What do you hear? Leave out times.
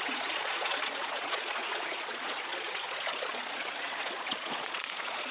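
Shallow creek rushing over a stony bed, a steady babble of running water.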